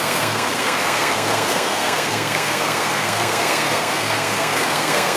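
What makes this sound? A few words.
background noise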